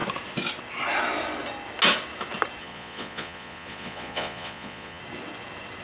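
A steel tire iron scraping and clinking against a spoked motorcycle wheel rim while the last of the tire bead is levered on by hand, with rubber rubbing. One sharp metallic clank about two seconds in, a couple of lighter ticks just after, then only faint small knocks.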